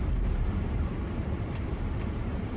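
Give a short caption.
Car cabin noise while driving slowly over wet pavement: a steady low rumble of engine and tyres, with a couple of faint ticks.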